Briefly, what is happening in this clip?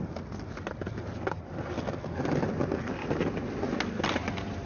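Skateboard wheels rolling on concrete, broken by several sharp clacks of the board popping and landing, and longer scrapes of the board sliding blunt along a metal rail and a concrete ledge.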